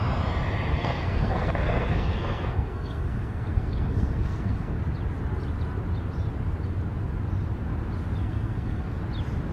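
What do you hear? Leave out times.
Distant diesel locomotive of a passing passenger train across the river.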